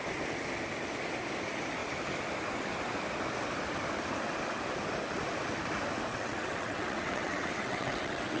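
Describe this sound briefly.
Waterfall rushing, whitewater pouring over rocks and down a narrow rocky channel in a loud, steady rush.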